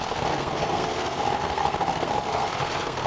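Top-fuel dragster's engine idling with a steady, fast clatter.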